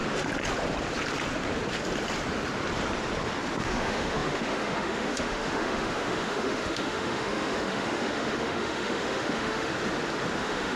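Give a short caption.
Steady rush of a small creek's flowing water close to the microphone.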